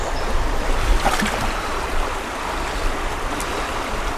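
Trout stream water running steadily, an even rushing hiss, with a low rumble underneath.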